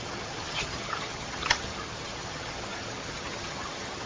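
Someone quietly chewing a hard candy: a few faint clicks, the loudest about one and a half seconds in, over low room hiss.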